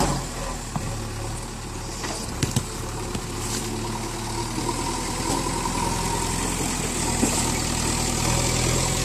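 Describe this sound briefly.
JCB backhoe loader's diesel engine running as the front bucket pushes through soil and rocks.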